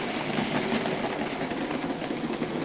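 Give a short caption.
Märklin model trains running on the layout: a steady small-motor whir with wheels rattling on the track, getting louder and quieter by turns.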